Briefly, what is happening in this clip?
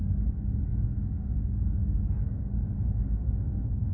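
Steady low drone of a container ship's engine and machinery under way, with a constant hum running through it.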